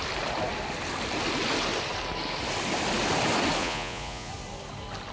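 Small sea waves washing onto a sandy shore: a steady rush of surf that swells, peaks about three and a half seconds in, then eases.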